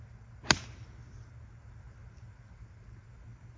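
An eight iron striking a golf ball on a tee shot: a single sharp click about three quarters of a second in.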